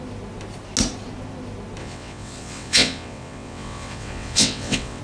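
Mahjong tiles clacking: four sharp, separate clicks spread a second or two apart, with a fainter one near the end, over a faint low hum.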